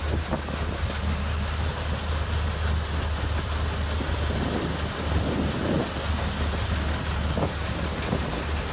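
Combine harvester running steadily while cutting standing wheat: a low engine hum under a broad rushing noise from the header and threshing machinery, a little rougher about four and a half to six seconds in.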